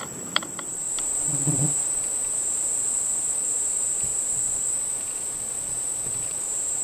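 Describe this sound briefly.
Insects singing one continuous high-pitched buzz.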